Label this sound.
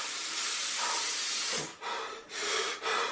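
shower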